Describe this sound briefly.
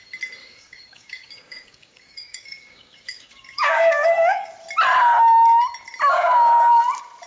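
Beagles baying on a hare's scent trail: long drawn cries that fall in pitch.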